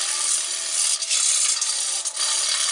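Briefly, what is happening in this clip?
Hand sanding: 80-grit sandpaper on a sanding block scraping back and forth over small wooden brackets.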